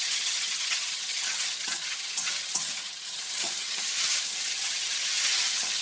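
Rice noodles with egg and napa cabbage sizzling in a hot oiled wok while being stirred with a spatula, which knocks and scrapes against the pan about once a second over the steady frying hiss.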